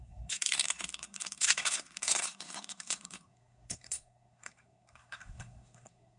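Hands handling a plastic blush compact, with rapid clicking and scratchy tapping for about three seconds, then a few separate clicks as a small metal keyring and acrylic charm are fitted to it.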